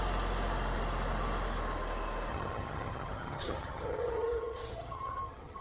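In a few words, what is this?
dump truck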